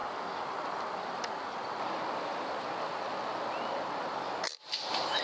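A single shot from a PCP air rifle, one sharp crack about four and a half seconds in, over a steady outdoor hiss.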